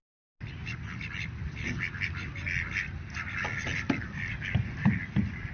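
Mallard ducks quacking: a busy run of short quacks, with a few louder ones about three and a half to four and a half seconds in.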